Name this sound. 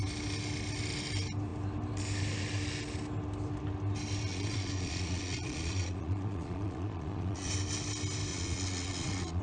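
wood lathe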